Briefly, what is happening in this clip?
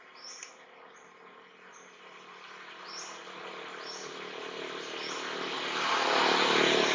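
A vehicle passing by.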